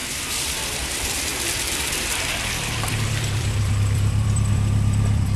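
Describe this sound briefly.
A car's running sound growing steadily louder.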